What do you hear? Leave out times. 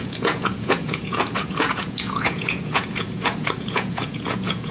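Close-miked chewing of a mouthful of saucy mushrooms.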